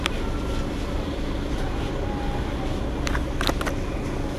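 Mercedes-Benz Citaro facelift city bus's diesel engine idling steadily while the bus stands at a stop, with a few short sharp clicks a little past halfway.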